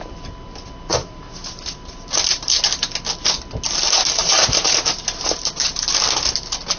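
Foil wrapper of a Panini Prizm basketball card pack crinkling and tearing as it is ripped open by hand: one sharp crackle about a second in, then a dense crackle of rapid small clicks in a short burst and a longer one of about three seconds.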